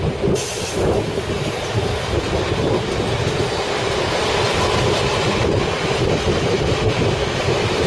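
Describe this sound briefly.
London Underground S-stock train running past on the tracks below, a continuous rumble of wheels on rail with a steady hum.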